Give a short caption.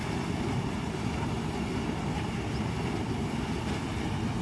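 Steady rush of water pouring out of an outlet into a concrete irrigation channel, churning white at the inflow.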